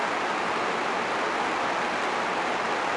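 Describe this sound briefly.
Steady hiss of background noise in a pause between speech, with no distinct events.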